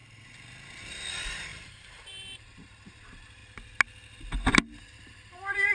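Adventure motorcycles running in sand, then a motorcycle going down beside the stopped bike: a sharp clack and heavy thumps about four seconds in as it hits the sand and the other bike.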